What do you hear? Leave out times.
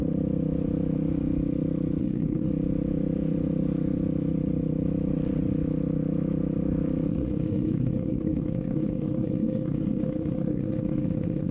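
Piranha P190 pit bike's single-cylinder four-stroke engine running at low, steady throttle while ridden slowly.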